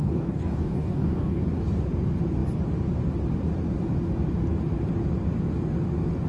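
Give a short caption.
Steady cabin noise of an Airbus A380 in flight: a low, even rumble of the four engines and airflow heard inside the passenger cabin.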